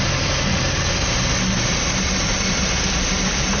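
Steady mechanical noise, a low hum under an even hiss, from running equipment during a coolant flush.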